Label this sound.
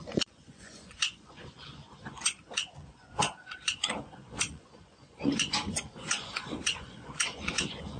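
soldering tools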